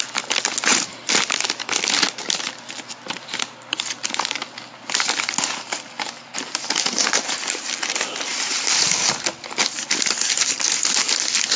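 Foil pouch of freeze-dried astronaut ice cream being opened and handled: the packaging crinkles and crackles irregularly throughout.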